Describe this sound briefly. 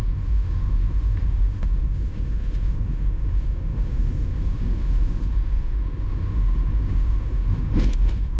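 Car driving, with a steady low rumble of engine and road noise. A car horn gives three short toots.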